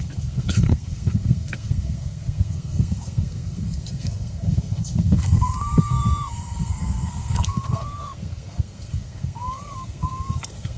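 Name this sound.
monkey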